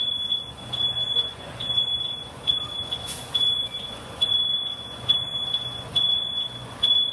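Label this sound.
backup alarm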